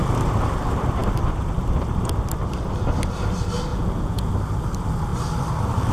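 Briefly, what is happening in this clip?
Motorcycle riding along a wet street: the engine runs steadily under a heavy low rumble of wind on the microphone.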